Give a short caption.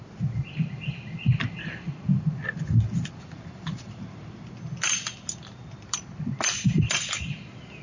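Hammer striking steel concrete anchors through a gate hinge plate into a rammed-earth pillar.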